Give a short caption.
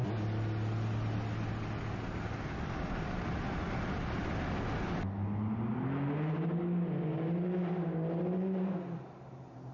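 Turbocharged 5.9 L Cummins diesel in a 2005 Dodge Ram pickup, heard first running steadily under way.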